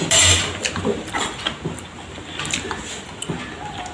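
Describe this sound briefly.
A metal ladle stirring milky payasam in a stainless steel saucepan: faint scrapes and clicks against the pan.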